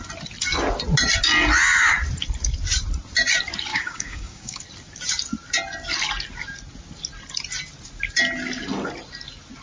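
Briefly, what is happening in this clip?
Deep-fried masala peanuts being scooped out of the oil with a slotted steel ladle into a wire strainer: irregular clinks and scrapes of the ladle on the steel kadai, with oil dripping back into the pan.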